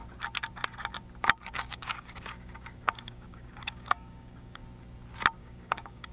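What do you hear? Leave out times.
Lock pick scraping and clicking inside a Miwa EC magnetic-pin cylinder lock, picked up by a microphone on the lock body.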